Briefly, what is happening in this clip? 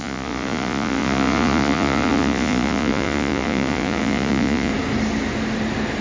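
Indian Railways electric locomotive and passenger coaches running past a station platform: a steady rumble of wheels on the rails with a low hum.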